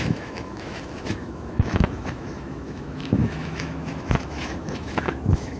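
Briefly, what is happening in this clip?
Footsteps in fresh snow.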